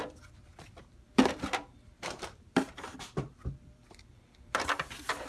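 Hands handling a clear plastic RC buggy body on its chassis in a cardboard box: irregular plastic clicks, knocks and rustles.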